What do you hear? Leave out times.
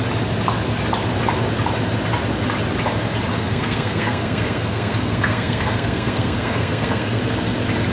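A dog lapping water from a metal basin: many quick, irregular wet laps and splashes, over a steady low hum.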